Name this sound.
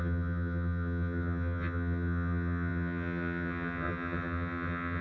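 road traffic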